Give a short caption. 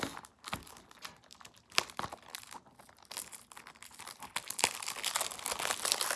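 Plastic shrink wrap on a Blu-ray case crinkling and tearing as it is picked at and peeled off by hand.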